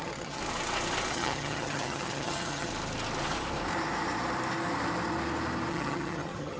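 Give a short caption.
Scania N113 double-decker bus's 11-litre six-cylinder diesel engine running under way, heard from the upper deck.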